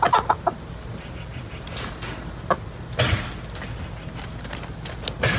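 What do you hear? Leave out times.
Hens clucking.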